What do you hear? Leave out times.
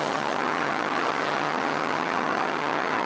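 Steady road traffic noise from articulated lorries and cars passing on a dual carriageway: tyre noise and diesel engines, with faint engine notes rising and falling as vehicles go by.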